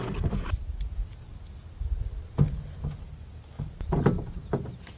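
Handling knocks of PVC pipework: a few light knocks and scrapes as a solvent-glued PVC fitting is pushed onto a pipe end on a plastic truck bed liner, the loudest about four seconds in, over a low steady rumble.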